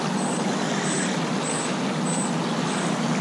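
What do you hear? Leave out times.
Steady lakeshore ambience: a low, even rumble of distant engine traffic over gentle lapping of small waves on the beach.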